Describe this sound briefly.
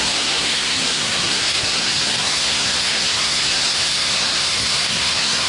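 Waterfall pouring into a rock pool: a steady, loud rush of falling water that grows slightly louder over the stretch.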